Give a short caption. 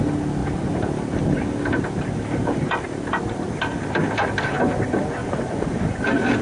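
Handling noises of a netted salmon at the side of a small aluminum boat: scattered sharp clicks and knocks.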